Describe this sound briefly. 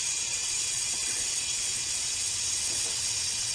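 Compressed air hissing steadily into a Central Pneumatic 2½-gallon pressure paint tank as it is pressurized toward 30 psi, fed through an improvised air fitting instead of the proper attachment.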